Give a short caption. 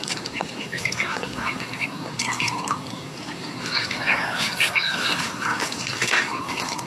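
Ducklings peeping over and over.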